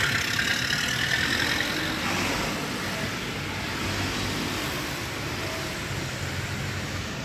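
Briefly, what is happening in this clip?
Tractor engines running steadily as tractors pass slowly along the street.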